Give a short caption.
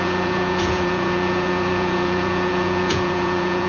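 Two-stroke 1953 Detroit Diesel engine running steadily, driving a Corley circular sawmill.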